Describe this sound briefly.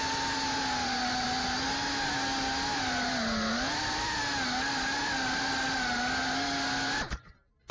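FPV drone's motors and propellers buzzing loudly with a wavering pitch, heard from the camera on board.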